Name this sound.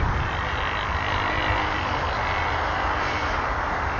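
model aircraft engine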